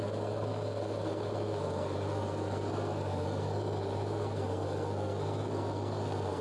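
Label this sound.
tractor engine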